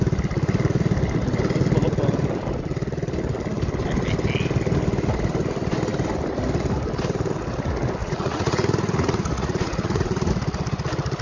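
Mini bike's small engine running under way, a fast pulsing engine note that eases off a little about two seconds in and then picks up again.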